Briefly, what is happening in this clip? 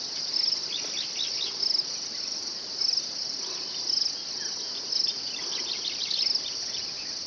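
Insects chirring.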